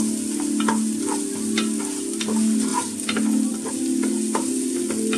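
Ginger and garlic paste sizzling in hot oil in a non-stick pot while a wooden spoon stirs it, scraping and knocking against the pot with irregular sharp clicks. Steady low tones, changing pitch every so often, run underneath.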